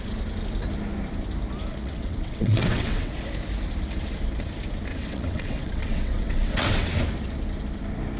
Maybachufer, weekly market - cleanup after market (2)
09.09.2008 20:00
cleanup, worker complains about shitty job.
Berlin, Deutschland, September 2008